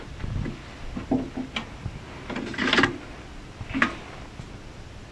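A few faint plastic clicks and taps, about three spaced a second or so apart, as a cassette tape is handled at a cassette deck's open tape well.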